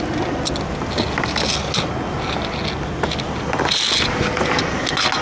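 Scattered small clicks and knocks, with a brief, louder rustling hiss about four seconds in and a quick cluster of clicks near the end.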